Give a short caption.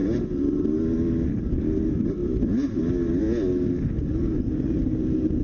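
Dirt bike engine running hard, its pitch rising and falling again and again as the throttle is worked and gears change.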